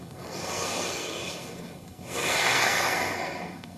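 A woman breathing slowly and softly: two long breaths of rushing air, the second louder.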